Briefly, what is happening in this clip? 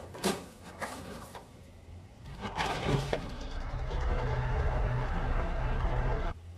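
Diesel engine running steadily beneath metal clanks, creaks and scrapes as a bent steel-mesh food plot drag is pulled back toward straight between a mini excavator's bucket and a tractor's loader bucket on gravel.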